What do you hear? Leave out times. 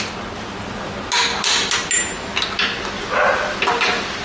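Torque wrench and socket on the cylinder head bolts of a Toyota 3S-FE engine, tightening them to 49 N·m: a long run of sharp, irregular metallic clicks as the wrench ratchets and the socket is moved from bolt to bolt.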